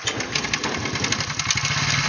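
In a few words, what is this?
motorcycle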